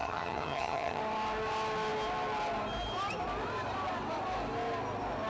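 Loud crowd of protesters shouting and calling out, many voices at once with no single speaker standing out, and long steady tones held through the noise.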